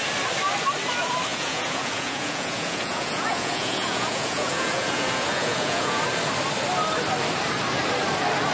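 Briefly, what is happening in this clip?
Steady rushing and splashing of floor-level fountain jets spraying onto wet paving, with crowd voices and children's chatter mixed in.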